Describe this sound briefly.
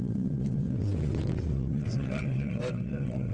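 Police patrol car cabin noise: a steady low road and engine rumble as the car slows from highway speed to a crawl while pulling over behind a stopped vehicle.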